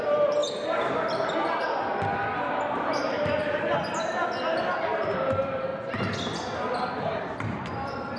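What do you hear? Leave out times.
Live basketball game sound in a school gym: the ball bouncing on the hardwood floor amid indistinct voices of players and spectators, echoing in the large hall.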